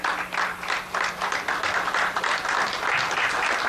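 Audience applauding and clapping in a fairly even rhythm of a few claps a second, with a faint steady hum from the sound system underneath.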